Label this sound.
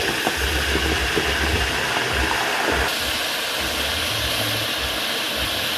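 frying fish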